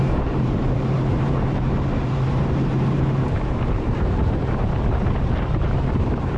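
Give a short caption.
Speedboat engine running steadily under way, a low drone under heavy wind buffeting on the microphone.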